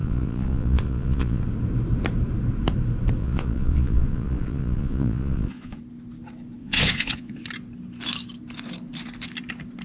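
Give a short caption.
Plastic LEGO bricks clicking and snapping together as they are pressed on and handled.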